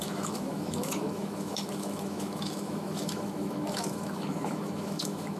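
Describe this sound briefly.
Two people eating whole roast chicken and rice with their hands: wet chewing and lip-smacking clicks, scattered irregularly, over a steady low hum.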